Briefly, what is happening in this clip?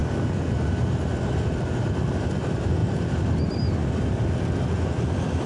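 A vehicle travelling at steady speed.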